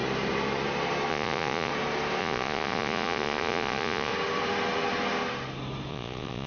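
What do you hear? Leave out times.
VW Golf GTI Mk8's 2.0-litre turbocharged four-cylinder under full throttle on a chassis dyno.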